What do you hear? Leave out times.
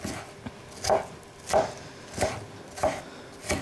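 Kitchen knife chopping an onion on a wooden cutting board, about seven sharp, evenly spaced strokes at a steady, unhurried pace.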